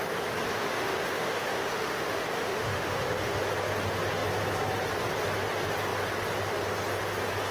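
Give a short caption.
Small bench lathe running steadily while turning down the outside diameter of a cast aluminium hub, a steady whirring hiss.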